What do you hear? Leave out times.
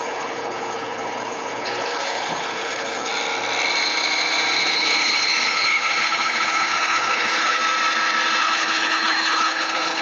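Woodworking band saw cutting through a thick wooden block, with a high whine from the blade in the wood.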